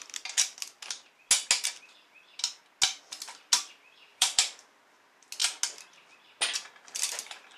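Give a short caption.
Click-type torque wrench ratcheting in repeated bursts of quick sharp clicks with short pauses between, as engine bolts are run down and torqued to 20 ft-lb.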